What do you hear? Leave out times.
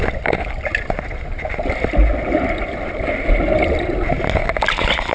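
Water sloshing and splashing around a GoPro as it goes under a creek's surface.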